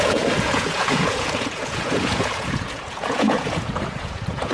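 Shallow river water splashing and sloshing around a landing net as a netted Atlantic salmon struggles in it. The splashes are irregular, with the loudest about three and a half seconds in.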